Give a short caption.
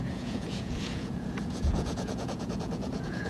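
Wax crayon rubbed back and forth on paper in quick scratchy strokes, colouring in a drawing.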